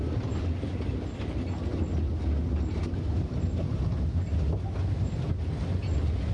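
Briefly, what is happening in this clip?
Narrow-gauge train of steam locomotive Mocănița 762.209 rolling along the track, a steady loud rumble with wheel-and-rail noise.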